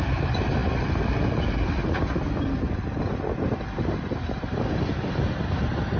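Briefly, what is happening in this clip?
Heavy diesel engines of a Shantui DH17 bulldozer and a Shacman dump truck running hard as the dozer pushes the stuck truck through soil.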